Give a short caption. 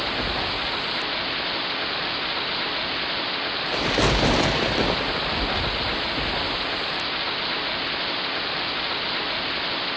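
Wind blowing across the microphone.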